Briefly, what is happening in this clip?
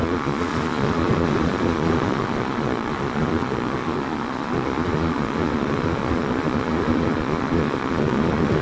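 Honda Dio scooter engine running while riding, mixed with wind noise on the microphone and road noise.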